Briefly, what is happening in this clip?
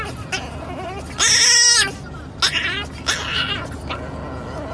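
French bulldog puppy howling.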